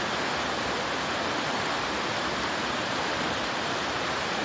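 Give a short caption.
Mountain stream rushing over rocks in whitewater rapids, a steady, even roar of water.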